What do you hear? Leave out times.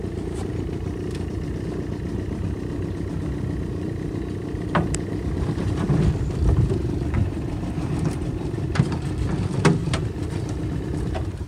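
A steady low rumble runs under a hoop net being hauled by hand into an aluminium boat.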